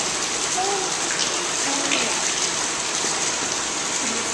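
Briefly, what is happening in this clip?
Steady rush of running water from a museum exhibit's water feature, with faint voices underneath.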